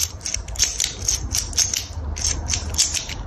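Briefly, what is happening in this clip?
3D-printed plastic carrot knife fidget toys being flicked open and shut: rapid plastic clicking and clacking in runs, separated by short pauses.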